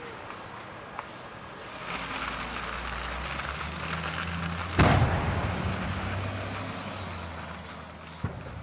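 Large fuel tanker fire: a steady, even rushing noise over a low traffic rumble, with a sharp bang about four and a half seconds in and a lighter knock near the end as the sound fades out.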